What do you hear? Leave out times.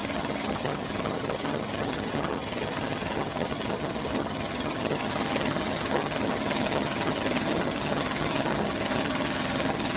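Boat engine running steadily while under way, its even drone mixed with a broad hiss of water and wind.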